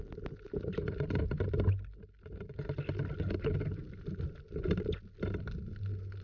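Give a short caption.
Muffled water noise picked up through an underwater camera housing while a spearfisher swims at night.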